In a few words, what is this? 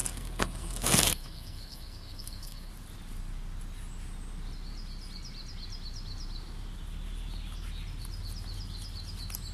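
plastic bag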